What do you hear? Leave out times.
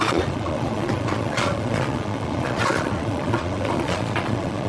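Beef and onions simmering in broth in a pan, with irregular small pops and a few louder ones over a steady low hum.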